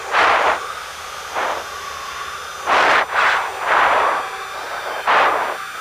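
Heavy breathing into a jet crew member's oxygen mask: about six sharp, hissing breaths roughly a second apart, the loudest about three seconds in, over a faint steady cockpit hum.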